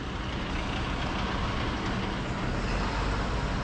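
A bus driving by close at hand, its engine and tyres making a steady rumble.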